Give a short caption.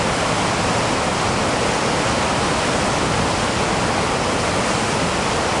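Whitewater rapids of a mountain river rushing over boulders: a loud, steady rush of water with no letup.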